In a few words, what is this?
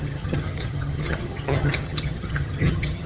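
chewing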